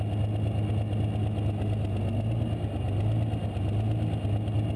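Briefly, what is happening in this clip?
International 1066 tractor's engine running at a steady low idle, heard from the driver's seat.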